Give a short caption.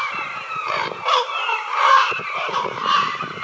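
A group of ravens calling without pause, many short calls overlapping one after another.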